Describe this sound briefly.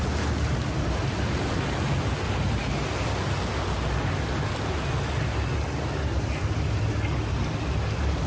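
Rushing white water of a theme-park raft ride's rapids churning steadily around the raft, with wind buffeting the microphone as a low rumble.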